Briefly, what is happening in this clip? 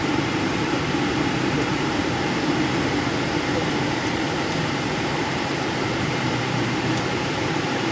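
Steady cabin noise inside a Boeing 777-300ER taxiing: the GE90-115B engines run at low power under a constant air-conditioning hiss.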